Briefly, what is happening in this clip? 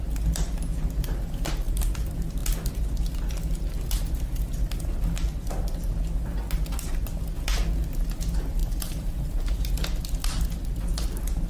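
Wood fire burning in a fireplace, logs and branches crackling with irregular small pops and a few louder snaps over a steady low rumble.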